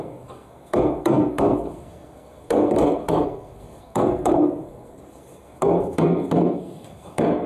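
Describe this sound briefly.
Short-handled sledgehammer striking the boards of a wooden lumber frame. Two single knocks come first.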